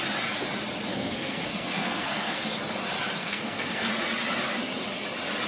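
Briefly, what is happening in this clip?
1860s open-cab steam locomotive working slowly, its exhaust beats coming at an even pace.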